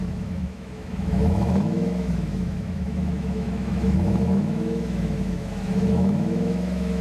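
Pickup truck engine started up and revved several times through its aftermarket exhaust, the pitch climbing and falling back with each blip of the throttle, with a short steady idle between revs.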